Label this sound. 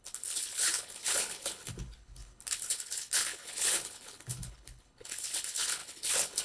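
foil wrapper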